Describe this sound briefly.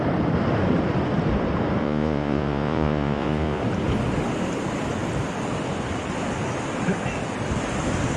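Whitewater rapids rushing and crashing around a kayak, heard up close in the spray.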